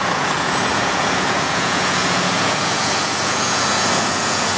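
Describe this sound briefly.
Diesel engine of a 2003 Freightliner Classic semi truck pulling its trailer slowly away, running steadily and loud.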